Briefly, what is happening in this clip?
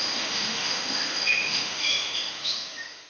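Summer meadow ambience.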